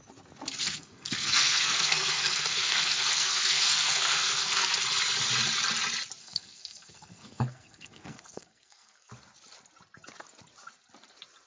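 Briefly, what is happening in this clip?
A bucketful of microbial liquid poured into a barrel of fermenting fish mash.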